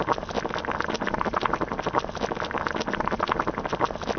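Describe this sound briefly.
Water boiling, bubbling steadily and evenly without pause, as when eggs are hard-boiled.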